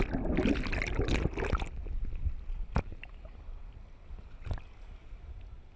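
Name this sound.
water splashing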